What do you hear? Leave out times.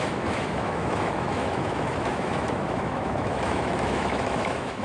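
Hong Kong double-decker tram running along street track: a steady rumble of steel wheels on the rails with a few sharp clacks.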